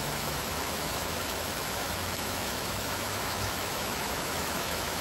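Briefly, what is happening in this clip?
Steady rain falling, an even hiss with no single drops or thunder standing out.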